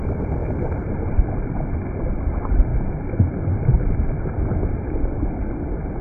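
Shallow waves washing in over wet sand at the shoreline: a steady low rush of surf with irregular low bumps.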